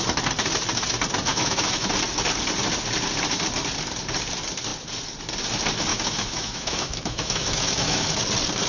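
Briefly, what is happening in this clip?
Hail striking the windows and house.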